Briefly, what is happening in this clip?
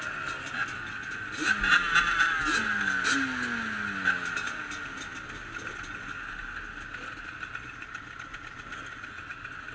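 Several motorcycle engines revved in repeated short blips, each rev falling away in pitch, over a steady engine drone. Sharp cracks come in among the revs.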